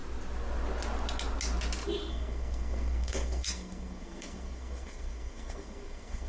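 Scattered light clicks and ticks at irregular times from hands working small electrical wires and a pair of pliers, while the stripped copper wire ends are twisted so their strands stay together.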